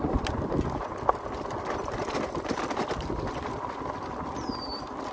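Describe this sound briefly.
Fat 4-inch tyres of an electric fat bike rolling over a gravel and dirt track, a steady crunching rumble with scattered small pops and knocks from stones and bumps, and a faint steady whine from the motor.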